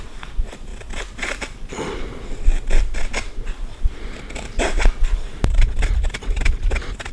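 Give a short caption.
Kansept Model 6 folding knife blade shaving curls off a pine stick: a long run of repeated slicing strokes of steel paring wood. The pressure behind the strokes builds as it goes on.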